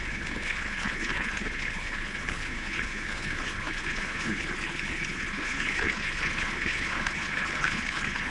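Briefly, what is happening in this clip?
Underwater ambience picked up by a diving camera: a steady hiss flecked with many small clicks.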